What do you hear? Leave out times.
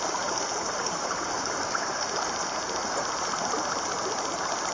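Shallow stream water flowing and rippling over stones, a steady rushing.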